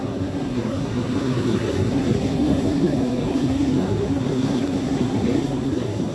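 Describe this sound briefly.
Lit propane pipe burners in a pig roaster, burning with a steady, even rush of flame.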